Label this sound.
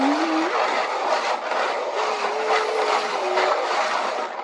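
water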